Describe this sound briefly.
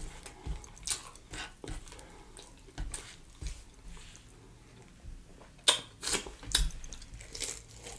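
Fried catfish fillet being pulled apart by hand, its crisp breading giving scattered small crackles and crunches.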